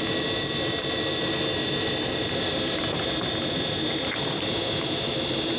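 Steady whooshing background noise with a constant high-pitched hum and a few faint clicks.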